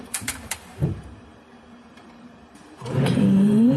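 A wooden drawer pulled open on its runners about three seconds in: a loud sliding rumble with a rising squeal that ends as the drawer stops. Before it come a few light clicks and a soft knock from hands on the wooden cabinet.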